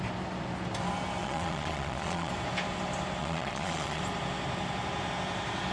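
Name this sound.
engine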